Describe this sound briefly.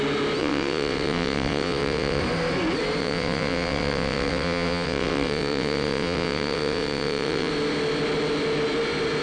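Syma X5C quadcopter's small electric motors and propellers whining steadily, picked up close by the drone's own camera. The pitch dips briefly and recovers several times.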